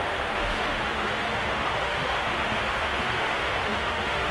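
Steady rush of river water flowing through a resistance board weir.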